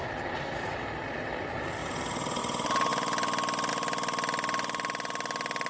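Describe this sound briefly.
Power hammer running and pounding a hot mild-steel bar for most of the stretch.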